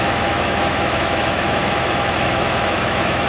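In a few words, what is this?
generator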